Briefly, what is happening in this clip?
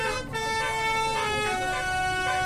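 Bus telolet horn playing a tune of held notes that step up and down in pitch, several horn tones sounding together, over the low rumble of the bus engine.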